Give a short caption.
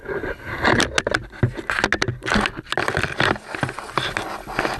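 Irregular knocks, thumps and scrapes against the hollow plastic hull of a kayak, heard from inside the hatch.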